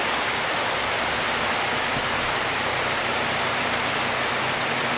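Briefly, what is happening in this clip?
Steady rush of a mountain river, with a diesel locomotive's engine droning underneath and growing slowly louder as the train climbs towards the listener.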